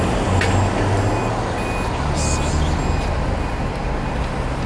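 City street traffic: a vehicle engine hums on the road alongside, with a sharp click about half a second in and a short series of faint high beeps around two to three seconds in.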